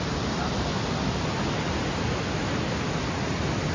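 Steady rush of water flowing through the dam, an even unbroken noise.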